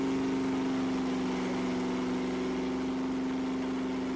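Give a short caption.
Loud, steady engine drone of a car held at high revs in a burnout, its pitch stepping a few times rather than rising and falling.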